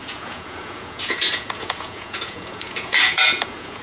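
Hard plastic toy parts clicking and clattering as the toy is handled and pressed: a string of sharp clicks and knocks, the two loudest close together about three seconds in.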